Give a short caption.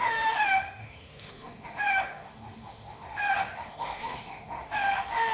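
Chickens clucking and calling.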